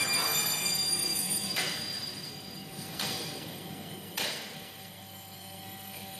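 Glass unit knocking against its aluminium façade frame three times, about a second and a half apart, as it is pushed into position, over a steady machine hum.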